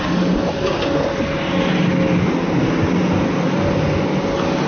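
Diesel engines of tracked hydraulic excavators running steadily on a demolition job, a continuous drone.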